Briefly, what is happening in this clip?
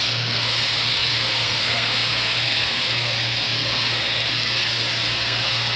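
Electric arc welding: the arc sizzles and crackles steadily and without a break, throwing spatter, over a steady low hum.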